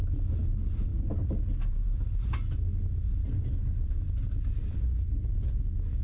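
Passenger train running, heard from inside the carriage: a loud, steady low rumble, with a brief sharper sound a little over halfway through the first half.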